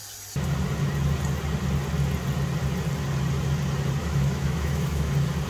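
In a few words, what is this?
kitchen fan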